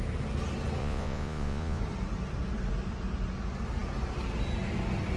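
Steady low rumble of a Hyundai car running, heard from inside the cabin.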